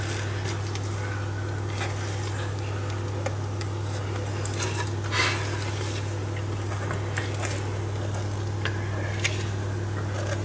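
Spatula stirring thick brownie batter in a glass bowl: soft scraping with occasional light taps against the glass, over a steady low hum.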